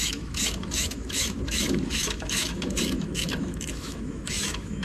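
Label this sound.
ratchet wrench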